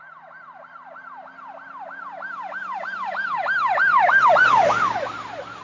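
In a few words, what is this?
siren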